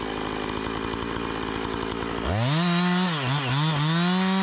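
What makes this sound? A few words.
chainsaw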